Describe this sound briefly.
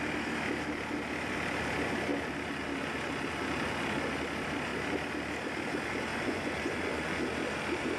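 Rescue boat's outboard motor running steadily on a test run, its propeller churning the water in a test drum.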